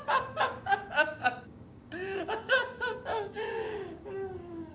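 Hearty laughter: a quick run of short 'ha' bursts, about five a second, then a long drawn-out laugh that slides down in pitch and trails off.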